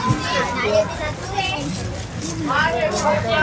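Bystanders talking over one another close by, several voices overlapping, some of them high-pitched.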